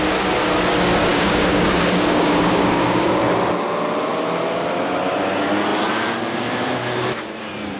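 Two supercharged, nitromethane-burning front-engine Top Fuel dragsters launching at full throttle and running the length of the strip side by side, very loud, the engine note climbing in pitch as they accelerate and dropping away near the end as they shut off.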